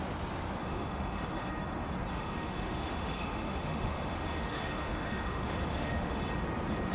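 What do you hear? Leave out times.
Streetcar rolling steadily along rails, a continuous rumbling running noise.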